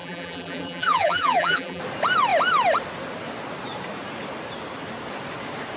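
Police patrol boat's siren giving two short yelp bursts, each about three quick rising-and-falling whoops, over a steady background rush.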